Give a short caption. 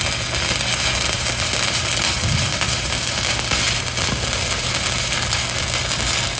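Stick (shielded metal arc) welding arc from a 7018 electrode running a vertical-up bead on steel plate: a steady, unbroken sizzle and crackle.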